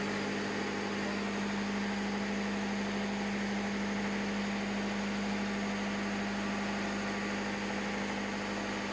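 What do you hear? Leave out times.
Diesel machinery running steadily in a ship's engine room: a loud, even drone with a strong low hum.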